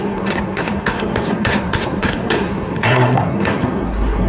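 A deck of tarot cards being shuffled by hand: a quick, irregular run of small card taps and flicks, with one louder knock about three seconds in.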